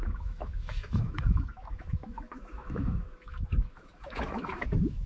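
Wind buffeting the microphone in gusts on an open boat at sea, with water lapping and a faint steady hum beneath. A few small clicks come through.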